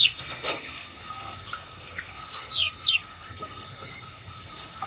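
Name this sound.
chicken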